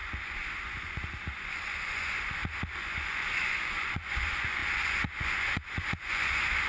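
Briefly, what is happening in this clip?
Skiing downhill with an action camera: a steady rushing hiss of wind and skis running over packed snow, with scattered sharp knocks from bumps.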